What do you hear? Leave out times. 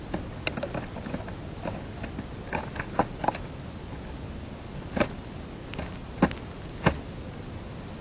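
Small birds (house sparrows and a European greenfinch) pecking at and cracking sunflower seeds in a wicker feeder: scattered, irregular sharp clicks and taps over near silence, a few of them much louder than the rest.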